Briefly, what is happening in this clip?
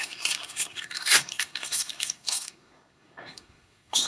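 Artificial gold pine picks and garland rustling as the stems are pushed into the garland, in irregular short bursts with brief pauses.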